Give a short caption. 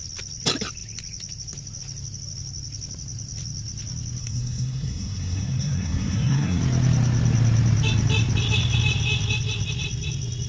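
Steady high drone of insects.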